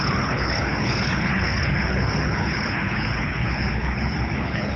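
Crickets chirping in a steady, even pulse of about two chirps a second, over a low rumble.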